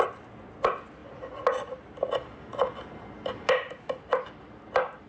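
Kitchen knife chopping ginger on a wooden cutting board: a steady run of sharp knocks, a little under two a second.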